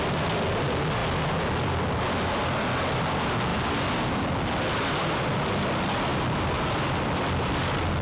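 ATV engines running loud and steady as the quads race through a concrete shed, with the sound overloading the microphone.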